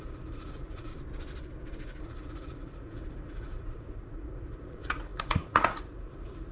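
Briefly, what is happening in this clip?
Black pepper being shaken from a small tin over raw redfish fillets, faint light ticks.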